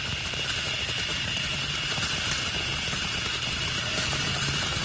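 Ground fountain firework spraying sparks, making a steady rushing hiss.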